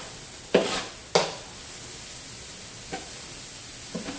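Chopped cremini mushrooms and garlic sizzling as they are scraped off a cutting board into a hot frying pan of cooking onions. Two sharp knocks come about a second in and two fainter taps later, as the board and utensil are knocked against the pan.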